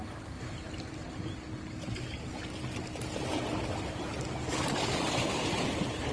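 Water washing and trickling along the hull of a wooden outrigger canoe moving through calm shallow water. The water grows louder about halfway through and peaks as a rush of water about five seconds in.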